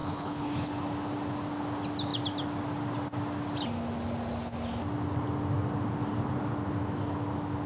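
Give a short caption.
Songbirds giving scattered short, high chip notes over a steady high insect drone and a low hum, with a few sharp clicks.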